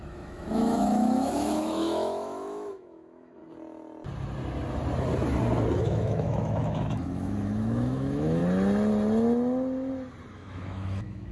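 Car engines revving and accelerating hard away, one after another. A short rev climbs in pitch, then after a break a longer, louder pull climbs steadily in pitch before dropping away. Near the end a quieter engine runs at low revs.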